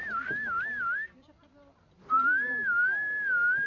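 A person whistling a short warbling phrase, then after a pause of about a second a second, smoother phrase that rises and falls. It is the couple's whistle, the signal between husband and wife that stands for their love.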